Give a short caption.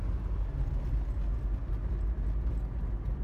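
Car driving at cruising speed, heard from inside the cabin: a steady low rumble of engine and tyre noise.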